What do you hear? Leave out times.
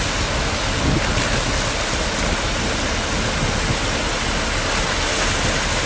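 Steady wind blowing on the microphone over a continuous rush of water along the shore.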